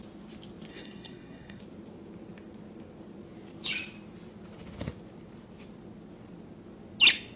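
Budgerigar giving two short, sharp chirps about three and a half seconds apart, each falling in pitch, the second louder. A soft knock falls between them.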